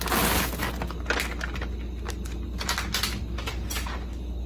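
Plastic bag of frozen diced sweet potatoes rustling as the cubes are tipped into a pan of curry sauce: a short burst of rustling at the start, then scattered light clicks and taps.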